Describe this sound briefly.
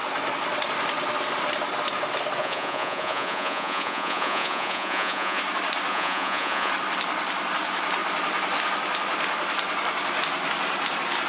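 Wheat flour mill machinery running steadily: a constant mechanical drone with a fine, fast rattle and a faint held tone that never changes.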